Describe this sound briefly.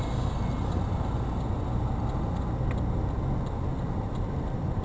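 Steady low rumble of a car driving on a snow-covered road, heard from inside the cabin, with a couple of faint clicks.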